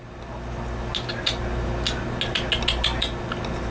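A young caged songbird making a string of short, sharp clicking calls, a few spaced out and then a quicker run of them about two and a half seconds in.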